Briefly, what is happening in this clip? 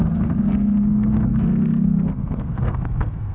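Off-road vehicle driving on a rough dirt trail, heard through a roof-mounted camera: a steady engine drone with wind on the microphone and short knocks and rattles from the bumps.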